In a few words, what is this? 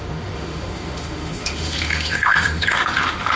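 pouring coffee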